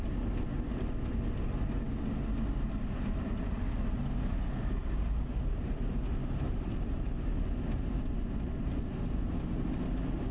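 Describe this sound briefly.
Steady road noise of a Dodge Charger with the 3.5-litre V6 driving at speed: an even, deep rush of tyres and wind with the car's running underneath, without a break.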